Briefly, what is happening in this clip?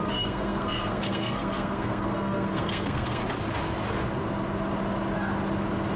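Engine of a heavy scrap-loading machine running steadily.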